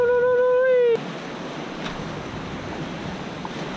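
Surf washing against sea rocks, with wind on the microphone. During the first second a loud, held tone with overtones glides up, holds steady, and then cuts off abruptly.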